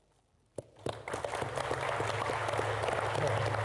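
Audience applauding. The clapping starts about a second in after a short quiet and stays loud and even.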